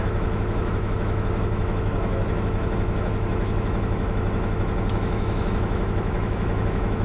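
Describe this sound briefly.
Cummins ISL-G straight-six natural-gas engine and drivetrain of a 2018 Nova Bus LFS, heard inside the passenger cabin near the rear, running steadily as the bus rides along.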